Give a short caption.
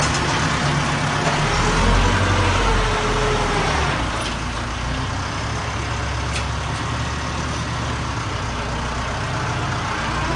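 Case IH Farmall 55A tractor's diesel engine running steadily as the tractor drives and works its front loader, its pitch rising and falling with the load.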